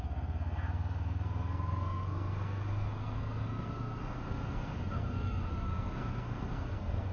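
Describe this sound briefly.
Kawasaki Ninja 250R's parallel-twin engine running under way, its pitch rising slowly as the bike picks up speed.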